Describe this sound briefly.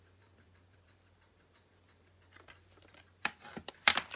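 Packaging and cases being handled and opened.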